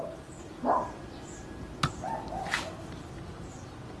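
A dog barking a few short times, with two sharp clicks about two seconds in.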